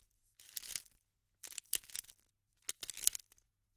Grinding peppercorns in a pepper mill.
crunch, grinding, grinding-pepper, pepper-corns, pepper-grinder, pepper-mill